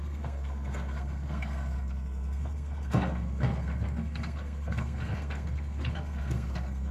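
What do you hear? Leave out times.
Kobelco Yutani hydraulic excavator's diesel engine running steadily as the machine works its boom and bucket. Several sharp knocks and clanks stand out.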